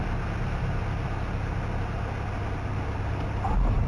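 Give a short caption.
Cockpit noise of a Piper PA28-161 Warrior: its four-cylinder Lycoming engine and propeller running steadily, with airflow noise over the cabin.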